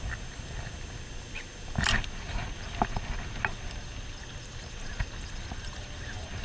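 Spinning reel being cranked and handled during a retrieve: a few sharp clicks, the loudest about one and a half seconds in, over a faint steady background.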